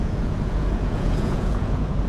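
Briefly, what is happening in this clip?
Steady running rumble of a vintage Lisbon Tram 28 streetcar moving along the street, heard from inside the car by an open side window, with wind noise on the microphone.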